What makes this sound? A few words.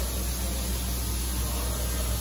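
machinery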